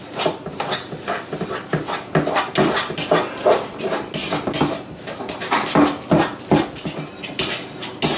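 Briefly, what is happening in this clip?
Fork mashing ripe bananas in a stainless steel bowl: irregular wet squishing with scrapes and clinks of the fork against the steel.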